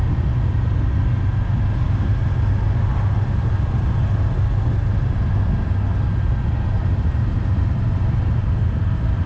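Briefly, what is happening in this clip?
Honda 400X motorcycle's parallel-twin engine running steadily while riding at an even speed, a constant low drone mixed with road and wind noise, with no revving or shifting.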